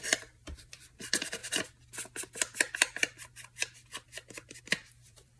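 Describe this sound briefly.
Paper being worked by hand at close range.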